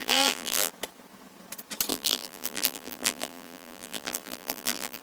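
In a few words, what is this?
desoldering gun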